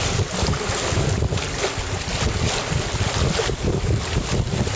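Wind buffeting the microphone in irregular gusts over the rush and slap of choppy water around a boat under way.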